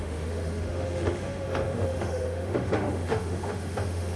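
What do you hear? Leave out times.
Komatsu PC210 hydraulic excavator running steadily, with a low diesel engine hum and a wavering hydraulic whine, over irregular clunks and knocks as the bucket works the heaped soil.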